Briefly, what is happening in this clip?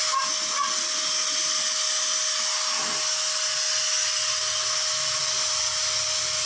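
Pet blower dryer running steadily through its hose: a loud rushing air hiss over a steady motor whine.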